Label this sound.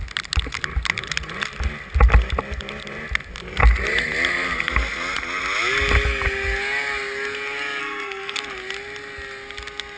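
snowmobile engine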